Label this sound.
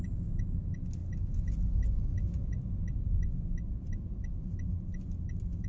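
turn signal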